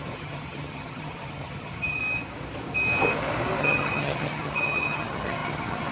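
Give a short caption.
Steady background noise of harbour traffic and engines.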